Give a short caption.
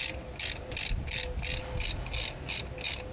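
Hand ratchet wrench clicking as a bolt is turned out of the engine's timing components.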